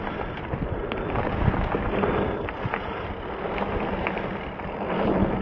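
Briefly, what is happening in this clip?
Specialized Stumpjumper mountain bike rolling over a dirt trail of rocks and roots: continuous tyre noise with scattered rattles and knocks from the bike.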